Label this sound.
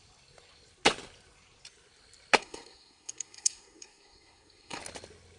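knocks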